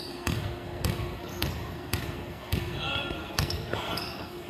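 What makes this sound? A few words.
basketball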